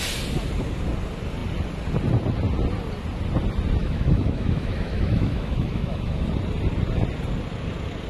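Street ambience in a busy city square: low, gusty wind rumble on the microphone over traffic and the voices of passers-by, with a short hiss just at the start.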